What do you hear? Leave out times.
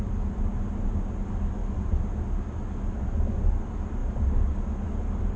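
Steady low rumble of road and tyre noise heard inside the cab of a 2020 GMC Sierra 1500 pickup cruising at highway speed.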